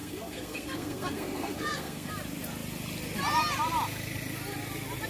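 Voices calling and shouting across a football pitch during play, the loudest calls about three and a half seconds in, over a steady low hum. A split-second gap in the sound right at the start.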